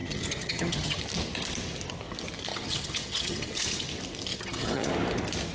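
Irregular sharp crackling clicks of a plastic snack wrapper being handled close to the microphone, with a brief muffled sound about four and a half seconds in.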